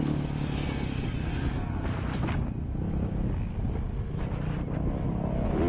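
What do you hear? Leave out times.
Motocross dirt bike engine being ridden hard around a dirt track, its revs climbing and dropping repeatedly through throttle and gear changes.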